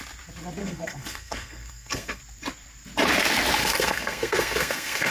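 A cut oil palm frond crashing down through the palm foliage: a sudden loud rustling crash about three seconds in that runs on for around two seconds, with a second sharp hit shortly after.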